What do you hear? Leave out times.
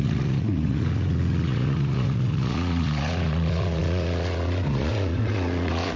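Formula Offroad buggy's engine under heavy throttle on a steep dirt climb, its pitch swinging up and down as it revs and bogs.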